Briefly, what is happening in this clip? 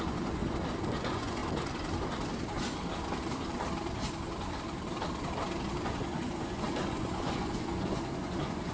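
Heritage train running at speed, heard from an open carriage window: Class 37 diesel locomotive D6700, its English Electric V12 engine working hard at the head of the train, over the steady rumble of wheels on the track.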